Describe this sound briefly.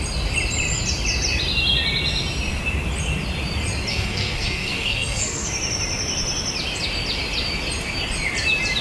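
A chorus of wild birds singing and calling at once.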